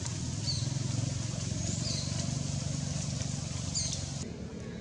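A low, steady engine hum from a motor vehicle, with a few short, high bird chirps over it.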